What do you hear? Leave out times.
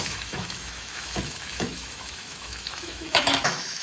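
Shrimp frying in butter, cream and garlic in a metal wok, sizzling steadily as a metal spatula stirs them, with scattered clicks and scrapes of the spatula against the pan.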